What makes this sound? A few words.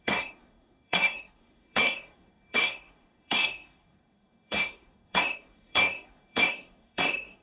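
hammer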